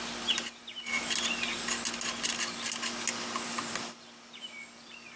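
Small plastic clicks and handling noises as a coax cable connector is screwed into a Wilson cell phone signal booster, over a steady low hum that stops a little past three and a half seconds in.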